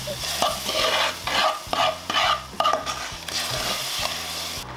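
Wooden spoon scraping butter-toasted semolina out of a pan into a pot of hot milk, in a quick run of uneven scrapes with the semolina dropping into the liquid.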